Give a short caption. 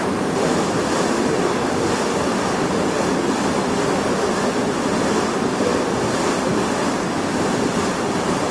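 Bow wave of a coastal passenger ship rushing and splashing against the hull as the ship steams ahead. It is a steady, even wash of water with no breaks.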